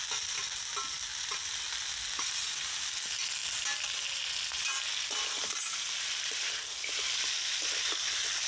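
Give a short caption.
Fish heads tipped into a karai of spiced potatoes, sizzling as they fry in oil, with a metal spatula scraping and knocking against the pan as it stirs them.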